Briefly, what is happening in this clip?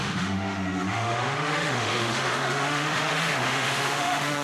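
Small rally cars, including a Renault Clio and a Peugeot 208, passing one after another at full throttle on a stage. Each engine rises in pitch and drops back several times as the driver shifts up through the gears.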